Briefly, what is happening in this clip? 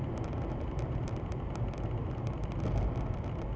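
Steady low rumble of a car driving, heard inside the cabin through a dash camera's microphone, with many irregular faint clicks and crackles running through it, a fault in the dash camera's audio.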